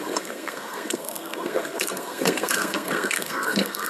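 Close-up eating sounds: wet chewing with a few short sharp clicks, and fingers mixing rice and curry on a plate.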